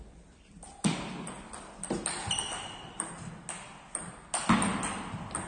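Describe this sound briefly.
Table tennis rally: the plastic ball clicking off the bats and bouncing on the table in a quick, irregular series of sharp ticks, in a large hall.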